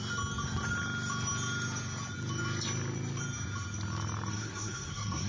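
Goat bells clinking now and then over a low, steady hum, with a single click about three seconds in.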